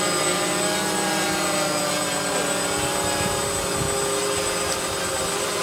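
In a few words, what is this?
drone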